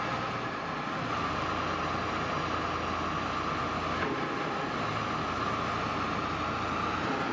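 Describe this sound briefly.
Diesel engine and hydraulics of a small crawler rotary drilling rig running steadily as the rig slews its upper structure. The low engine note shifts a few times as the load changes.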